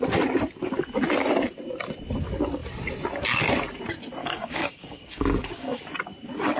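Hippo chewing a mouthful of pumpkin, cabbage and carrot at close range: wet mashing and crunching in irregular bursts, the loudest a little past halfway, with some low rumbles.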